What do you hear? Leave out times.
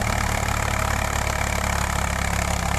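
Eicher 485 tractor's three-cylinder diesel engine running under load as it pulls a loaded trailer through loose, dug-up soil.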